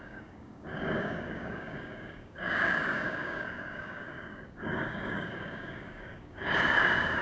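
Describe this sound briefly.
Slow, audible breathing through the nose, close to the microphone.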